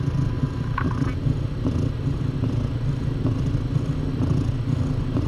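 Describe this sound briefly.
A cat purring steadily.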